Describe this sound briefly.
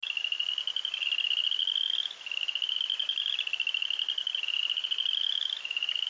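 Frog chorus.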